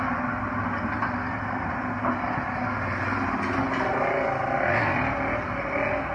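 Vehicle engine and road noise heard from inside the cab, a steady rumble as it drives up a dirt ramp.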